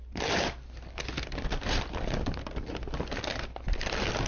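Wrapping paper being torn and crumpled off a book, in a run of irregular rustles and crinkles.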